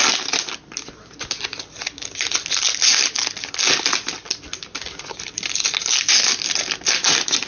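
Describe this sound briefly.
Foil trading-card pack wrappers crinkling and being torn open, in repeated bursts of rustling as the packs are handled.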